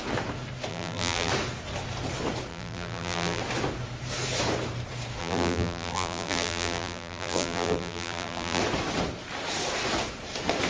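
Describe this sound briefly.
Swishes and light thuds of two people performing a taekwondo form.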